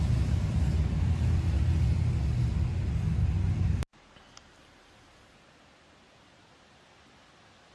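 Motorcycle engine running loud and deep as it rides along the street, cut off abruptly about four seconds in; after that only faint outdoor background hush.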